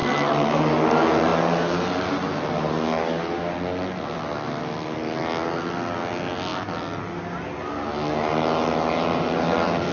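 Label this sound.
racing motorcycle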